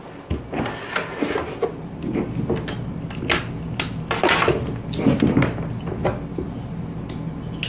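Hands handling cables and plugging a metal locking power connector together: scattered clicks, taps and rubbing, with a few sharper clicks about halfway through.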